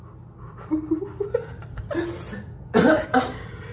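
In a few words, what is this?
cough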